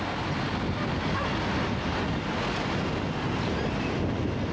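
Wind buffeting the microphone: a steady, rough low rumble with hiss above it.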